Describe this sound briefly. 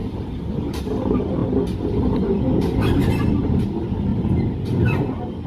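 GWR 5700-class pannier tank steam locomotive moving off.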